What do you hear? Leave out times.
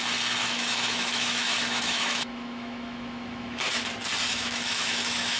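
Electric arc welding, tack-welding steel mounting tabs to a frame: a dense, steady crackle of the arc.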